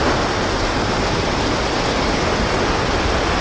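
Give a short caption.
Rough sea rushing and washing along a fishing boat's hull.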